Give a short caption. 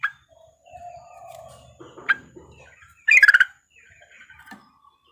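Female yellow-vented bulbul (trucukan) calling.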